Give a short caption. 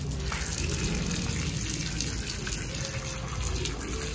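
Garden hose water spraying steadily onto a wet dog and a brick floor, rinsing the shampoo out of its coat.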